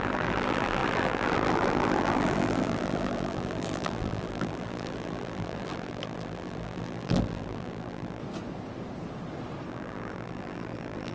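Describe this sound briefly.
A car drives along the road past the microphone.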